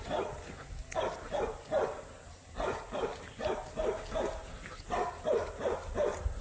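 Dogs barking over and over, about two or three barks half a second in short bunches with brief pauses.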